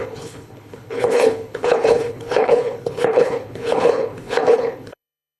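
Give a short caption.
Kitchen knife chopping peeled raw potato on a wooden cutting board, a dozen or so separate knocks of the blade through the potato onto the board at an uneven pace.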